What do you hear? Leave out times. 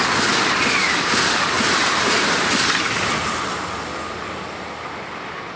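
German ICE high-speed train passing at about 200 km/h.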